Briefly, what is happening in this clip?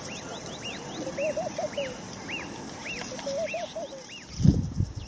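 Birds calling in the bush.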